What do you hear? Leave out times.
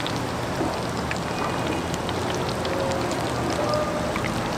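Battered food deep-frying in hot oil, a dense sizzling crackle.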